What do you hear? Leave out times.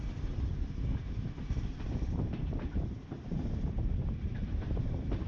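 Passenger train running at speed: a steady rumble of the carriage with the wheels clattering over rail joints, heard from inside the carriage.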